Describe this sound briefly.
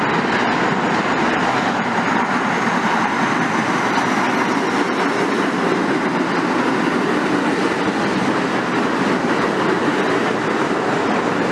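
An R68A subway train pulling into the underground station and slowing, its wheels rumbling steadily on the track.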